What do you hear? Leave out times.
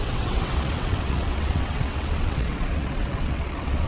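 Road traffic at a town-centre junction: cars and a van driving past close by, a continuous rumble of engines and tyres.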